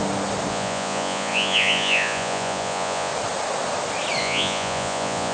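A small songbird calls twice, about two and a half seconds apart: each call is a short chirping phrase of quick rising and falling notes. The calls are faint over a steady outdoor hush, with a soft low bump near the end.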